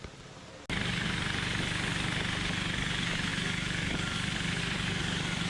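Engine-driven wooden river boat's motor running steadily at speed, a loud drone that cuts in suddenly about half a second in after a quieter stretch.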